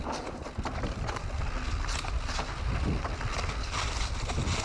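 Canyon Neuron full-suspension mountain bike riding down a dry dirt trail: tyres rolling over dirt, stones and dry leaves with a continuous low rumble, and the bike clattering over bumps in many short knocks.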